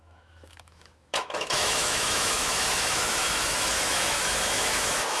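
DeWalt cordless impact gun driving bolts back into a truck's front bumper bracket. A short burst about a second in, then a steady run of about four seconds that stops near the end.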